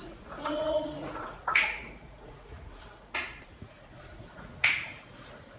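A young child's two brief held vocal sounds, then three sharp clicks about a second and a half apart.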